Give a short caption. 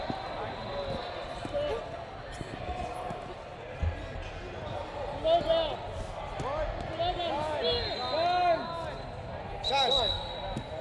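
Busy wrestling hall: many voices of coaches and spectators echo together, with repeated short squeaks of wrestling shoes on the mat.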